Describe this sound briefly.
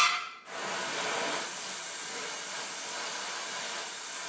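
Oxy-fuel torch hissing.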